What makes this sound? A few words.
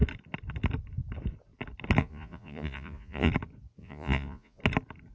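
footsteps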